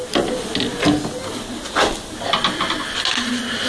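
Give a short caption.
Hands handling the parts of a microwave's control panel: the circuit board, rotary encoder knob and plastic panel housing, giving scattered clicks and light knocks with a faint rustle between them.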